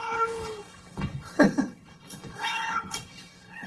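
A hungry house cat meowing: two long, drawn-out meows about two seconds apart, with a shorter, louder sound between them.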